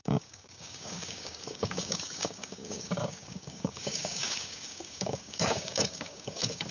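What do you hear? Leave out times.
Dry bamboo leaves and thin stalks rustling, crackling and snapping as someone pushes through a bamboo thicket.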